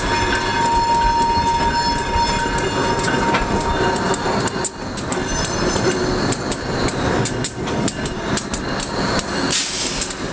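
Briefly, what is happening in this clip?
Diesel switcher locomotive towing retired R32 subway cars, its engine running under steady high-pitched wheel squeal on the curved track.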